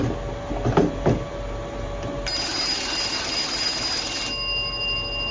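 Old wall telephone's twin brass ringer bells, driven by the prop's controller, ringing in one burst of about two seconds starting about two and a half seconds in, then fading. A few light knocks come before it.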